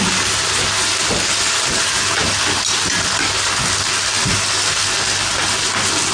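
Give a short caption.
Meat sizzling faintly on a tabletop Korean barbecue grill, with several sharp clicks of metal tongs and utensils against the grill and dishes.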